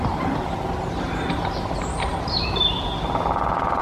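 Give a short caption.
Lesser spotted woodpecker drumming on a tree.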